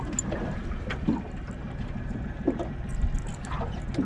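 Steady low rumble of a small fishing boat under way, its outboard running with water noise around the hull, and a few brief faint vocal sounds.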